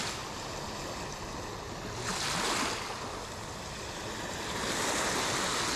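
Sea surf washing onto a sandy shallow shore, swelling twice, with a low wind rumble on the microphone.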